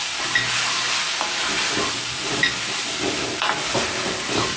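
Mushrooms, onions and freshly added tomatoes sizzling in a hot enamelled pot while a wooden spoon stirs and scrapes the base, the tomatoes lifting the browned spices off the bottom. A few short sharp knocks sound over the steady sizzle.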